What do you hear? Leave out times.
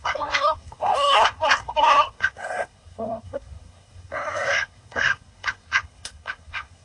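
A penned flock of chickens with a duck among them, calling: many short clucks and squawks.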